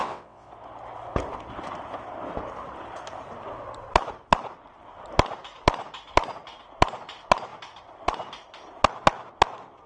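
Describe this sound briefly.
Handgun fired in rapid strings, mostly quick pairs of shots, with short pauses between strings.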